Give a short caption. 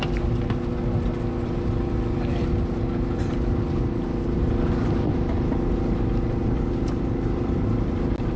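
A motor engine running steadily at an unchanging speed, a constant low hum.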